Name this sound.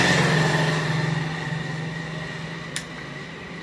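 vehicle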